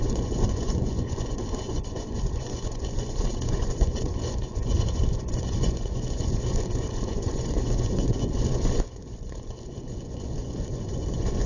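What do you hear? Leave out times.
Engine of a vehicle running steadily as it travels a rough dirt forest track, heard through a small onboard camera.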